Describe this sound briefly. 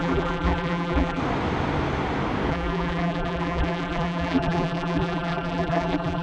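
Steady road traffic noise from the busy streets far below, an even hum with an uneven low rumble.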